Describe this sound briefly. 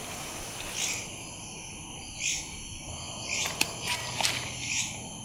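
Night-time insect ambience: crickets and other insects chirping steadily.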